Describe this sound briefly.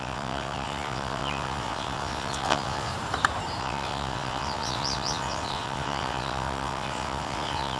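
Red-breasted nuthatch pecking at tree bark: about six faint sharp taps at irregular intervals, over a quiet outdoor background with faint, scattered high bird chirps.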